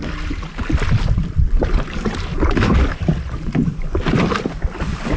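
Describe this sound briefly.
Small waves slapping and sloshing irregularly against the hull of a drifting Yamaha WaveRunner jet ski, with some wind noise on the microphone.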